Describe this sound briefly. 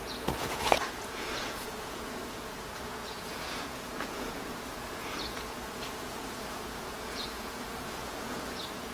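Bees buzzing at wisteria blossoms, a steady hum.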